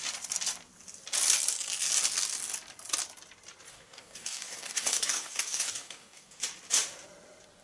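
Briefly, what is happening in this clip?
Aerosol spray paint hissing in short bursts through a paper stencil.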